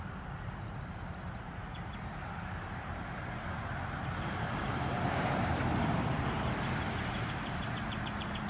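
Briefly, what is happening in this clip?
LiftMaster RSW12U swing-gate operators running, driving a pair of iron driveway gates open.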